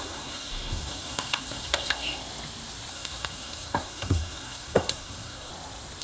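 Yeast-dough donuts deep-frying in a pot of vegetable oil: a faint steady sizzle with scattered pops and crackles.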